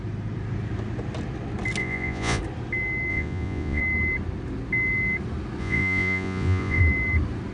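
Car keys jangling and the ignition switch clicking about two seconds in, with a quick run of short beeps, then the Honda City's dashboard warning chime beeping about once a second, each beep about half a second long. The ignition is on with the engine not yet started.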